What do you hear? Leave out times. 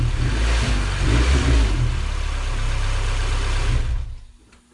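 Freshly rebuilt Honda K24 four-cylinder engine in an Acura RSX race car running, its revs rising and falling several times.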